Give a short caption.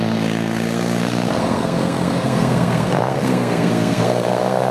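Several small racing kart engines running at speed, their pitch rising and falling as the karts accelerate, brake and pass.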